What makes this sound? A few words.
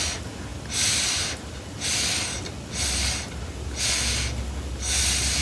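straw blowing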